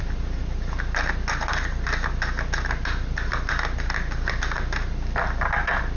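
A deck of oracle cards shuffled by hand: irregular clicks and slaps of the cards against each other, coming in small clusters, a busier run near the end.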